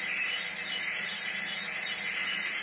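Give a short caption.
Metal lathe facing the inside of a rusty water pump volute casing: the cutting tool scrapes the spinning metal with a steady high-pitched hiss over the low hum of the lathe. This is a truing cut that flattens the damaged sealing face of the volute.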